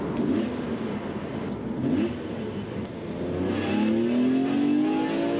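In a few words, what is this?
car engine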